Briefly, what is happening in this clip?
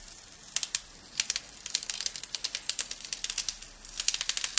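Masking tape being peeled off the edges of watercolor paper, in irregular bursts of ripping and crinkling.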